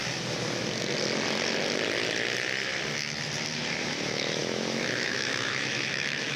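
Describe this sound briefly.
Several supermoto motorcycle engines racing around a circuit, revving up and falling back as the bikes pass, with many rising and falling pitches overlapping.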